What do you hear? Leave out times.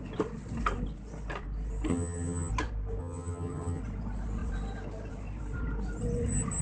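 Sany SY55C mini excavator's diesel engine running steadily under hydraulic load as the machine digs and swings in mud.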